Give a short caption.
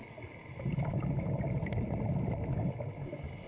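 Scuba diver breathing through a regulator underwater.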